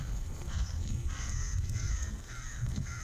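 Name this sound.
animal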